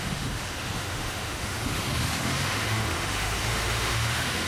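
Cargo boat's engine running hard as it pushes upstream against a strong current, a low steady drone that grows louder about two seconds in as the boat comes closer, over the hiss of rushing water.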